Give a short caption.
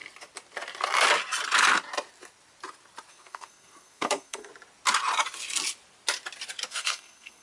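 A toy's clear plastic blister pack and cardboard backing being cut and pulled open with small scissors: irregular snips, crinkles and scrapes of stiff plastic, some louder bursts among quieter handling.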